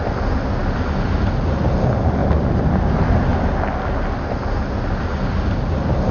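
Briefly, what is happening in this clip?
Volkswagen Amarok pickup driving on a dirt track: a steady low rumble of engine and tyres, mixed with wind buffeting the microphone.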